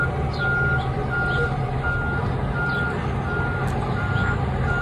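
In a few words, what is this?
reversing alarm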